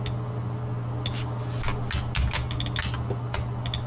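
Typing on a computer keyboard: a scattered run of irregular keystrokes starting about a second in, over a steady low hum.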